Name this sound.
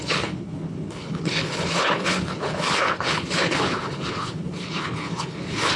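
sponge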